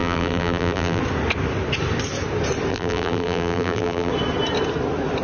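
Steady traffic-like background noise with scattered sharp clinks and taps of utensils as a street-food dish is mixed and served.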